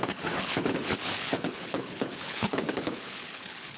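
Jorge 'Show of Fireworks' JW56 consumer firework cake firing a fanned salvo: a rapid, uneven string of sharp bangs, several a second, over a steady hiss of burning stars and crackle.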